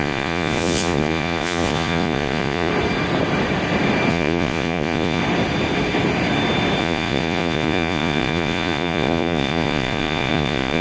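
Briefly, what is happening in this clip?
Diesel work train rolling slowly on snowy track: a steady rumble of the locomotive and cars with a faint high whine.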